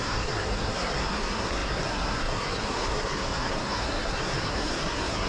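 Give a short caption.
Outdoor woodland ambience: a steady rushing hiss with a faint, steady high insect drone and a few soft ticks.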